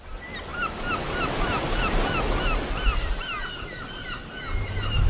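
A flock of birds calling over and over, about three short honk-like calls a second, over a low rumble.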